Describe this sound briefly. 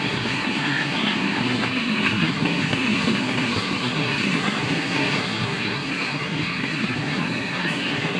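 Double-stack intermodal well cars of a freight train rolling past at speed: a steady rumble of wheels on rail with faint high squealing tones.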